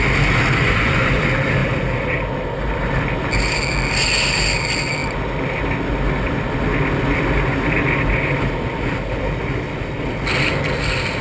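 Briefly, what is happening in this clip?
Longboard wheels rolling fast over rough asphalt, with rushing wind on the GoPro's microphone.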